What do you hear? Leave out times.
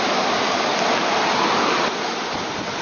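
Torrential downpour with squall wind: a dense, steady rush of heavy rain and gusting wind.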